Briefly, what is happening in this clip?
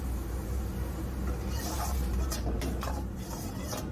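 Stir-fry sizzling in a steel wok over a gas burner with a steady low rumble, as liquid is ladled in and tossed with the vegetables.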